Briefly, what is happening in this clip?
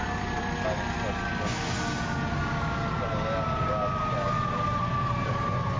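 Fire truck sirens. One siren winds down in a long, slowly falling tone.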